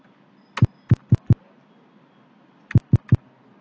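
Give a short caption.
Computer keyboard keystrokes.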